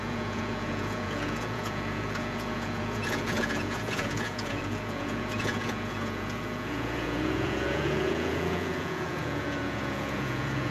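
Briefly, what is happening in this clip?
Case 125 tractor engine running steadily under load while pulling a 44-disc harrow, with knocks and rattles from the harrow.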